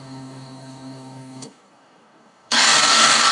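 Cold start of a 2009 Husqvarna TE450 fuel-injected single-cylinder dirt bike: a steady electric hum, the EFI fuel pump priming, stops about one and a half seconds in. About a second later the electric starter begins cranking the engine over loudly.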